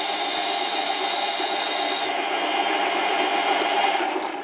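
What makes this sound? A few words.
lathe drilling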